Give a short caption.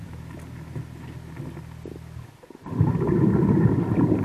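A diver breathing underwater through a hookah-fed regulator.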